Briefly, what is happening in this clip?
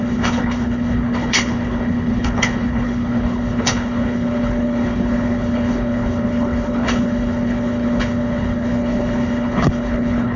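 Steady electrical hum of a running appliance.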